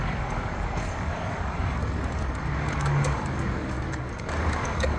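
Steady rumble and hiss of motor-vehicle or traffic noise with a low hum, and a few faint clicks.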